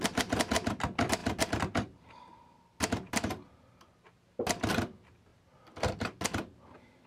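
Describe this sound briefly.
Typing on a 1962 Hermes 3000 manual portable typewriter.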